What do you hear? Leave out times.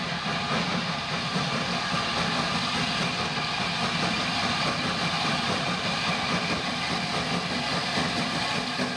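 Hunslet Austerity 0-6-0 saddle-tank steam locomotive working a passenger train past.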